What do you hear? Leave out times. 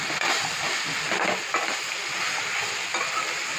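Colocasia (taro) pieces sizzling in hot oil with spices in a non-stick pan, stirred with a slotted spatula that scrapes and ticks against the pan now and then.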